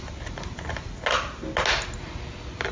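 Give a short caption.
Scattered sharp clicks and taps at an irregular pace, from hands and a screwdriver working the screws in the plastic bottom cover of a Lenovo Z570 laptop to loosen them.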